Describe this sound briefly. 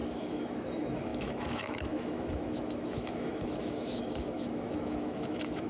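A Pokémon trading card being handled and slid into a plastic card sleeve.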